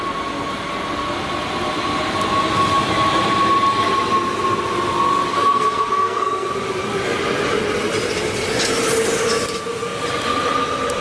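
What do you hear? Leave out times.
NS Sprinter Lighttrain electric multiple unit running past along the platform.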